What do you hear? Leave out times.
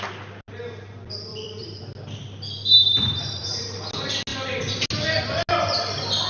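Basketball bouncing on a hardwood gym floor during a youth game, with players and spectators calling out in a large, echoing hall.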